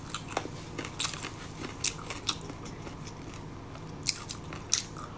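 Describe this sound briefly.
Close-up eating of braised chicken feet: biting and chewing, with irregular sharp wet clicks and smacks scattered through.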